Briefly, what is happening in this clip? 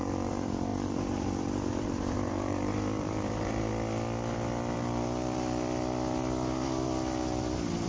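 Voge 300 Rally's single-cylinder engine running under way on a dirt track, its note rising and falling with the throttle.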